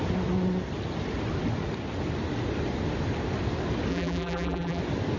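Fast-flowing river rapids rushing steadily.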